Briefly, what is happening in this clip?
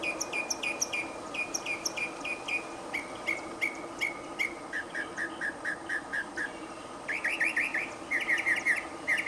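A songbird singing in runs of repeated notes.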